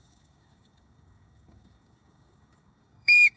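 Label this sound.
whistle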